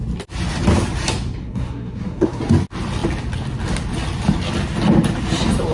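Cardboard box being opened and unpacked: cardboard flaps and packing tape scraping, plastic and styrofoam packing rustling and knocking, with irregular thumps and two abrupt breaks.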